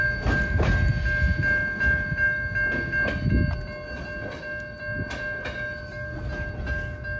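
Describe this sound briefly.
A train rolling past: the low rumble of railcar wheels on the track.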